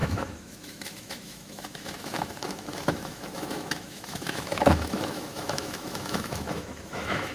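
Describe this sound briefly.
Painted reformed gym chalk chunks crushed by hand: dry crunching and crackling as the chalk and its thin painted shell break apart, with a few louder crunches as bigger pieces give way.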